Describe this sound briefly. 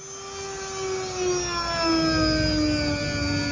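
Hand-held rotary tool with a buffing wheel running against a metal pistol frame.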